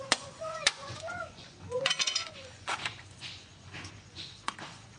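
Sharp knocks and cracks of mud crab shells being struck and cut on a boti blade and its wooden base, several single hits and a quick clattering cluster about two seconds in. Short pitched calls, like a voice or an animal, come between the hits.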